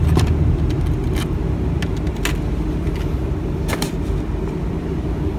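A few light, sharp clicks and taps as laptop DDR4 memory modules are handled, the sharpest about two and a half seconds in, over a steady low hum.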